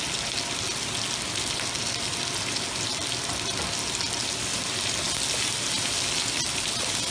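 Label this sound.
frying onions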